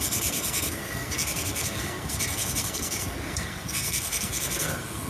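Felt tip of an alcohol marker scribbling on vellum: a faint, scratchy rubbing in repeated strokes, each about a second long, with short pauses between.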